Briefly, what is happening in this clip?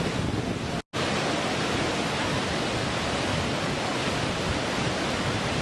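Waterfall pouring over rock ledges.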